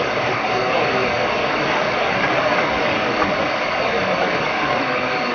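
Steady crowd noise with indistinct voices mixed in.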